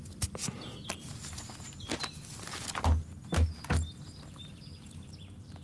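Belongings being handled and packed: scattered light knocks and clicks, with three dull thumps about two and a half to three and a half seconds in.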